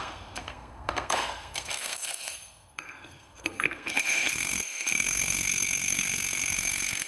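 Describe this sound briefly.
Metal engine parts and hand tools clinking and clicking as a two-stroke dirt bike engine is taken apart.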